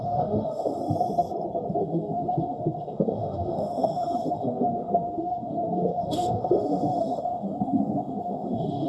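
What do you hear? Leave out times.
Underwater sound from a scuba dive: constant low water noise.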